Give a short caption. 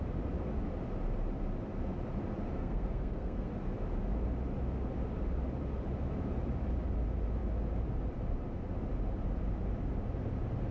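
Steady low road and engine noise of a car driving, heard from inside the cabin.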